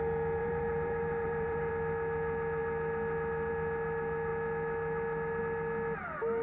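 Electric dive scooter motor whining at a steady pitch underwater. It cuts out about six seconds in, comes back for a moment, then winds down with a falling pitch.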